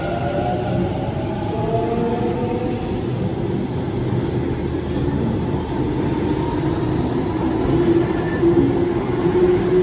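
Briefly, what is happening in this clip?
A Sydney Trains Waratah double-deck electric train pulls out and accelerates. Its traction motors give a whine that climbs in pitch in several layers, over growing wheel and rail rumble.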